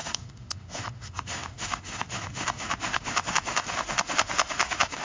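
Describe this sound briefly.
Knife blade scraping in many quick, short strokes that speed up into a fast, dense run.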